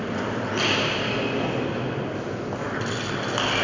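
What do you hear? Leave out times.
Table tennis rally: the ball clicking off the players' rubber-faced paddles and bouncing on the table at an irregular pace, with a steady hall background.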